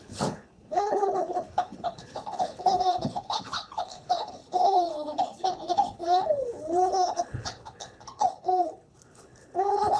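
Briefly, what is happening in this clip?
A baby laughing in repeated short bursts of giggles and belly laughs.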